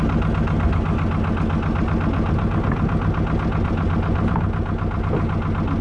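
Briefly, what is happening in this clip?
Rescue boat's engine idling steadily while the boat lies alongside people in the water.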